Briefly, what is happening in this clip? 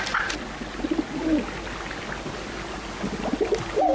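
White-crested black Polish chickens making drawn-out, wavering clucks and croons, a few calls at a time, while they peck at grain.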